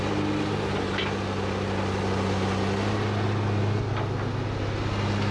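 Komatsu PC300LC crawler excavator's six-cylinder diesel engine running steadily with a low, even hum while the machine swings its upper body.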